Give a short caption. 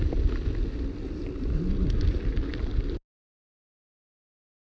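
Wind buffeting the microphone of a bike-mounted action camera, with mountain-bike tyres rolling over a dirt track and a few light ticks.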